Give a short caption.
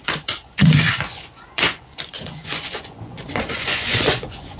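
Paper envelope being handled and opened by hand, with drawings on paper slid out.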